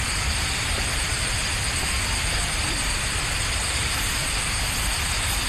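Steady high-pitched insect chirring over a low rumbling noise.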